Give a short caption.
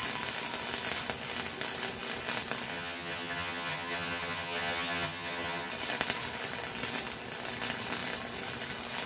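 Wire-feed welding arc crackling and sizzling steadily as a bead is laid on steel.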